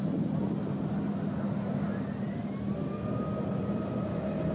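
Airbus A380's four Rolls-Royce Trent 900 jet engines giving a steady, deep rumble as the airliner flies past and climbs, with a faint rising whine coming in about two seconds in.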